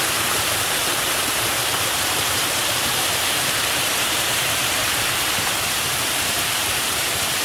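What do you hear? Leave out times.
Water rushing over a stepped rock waterfall cascade.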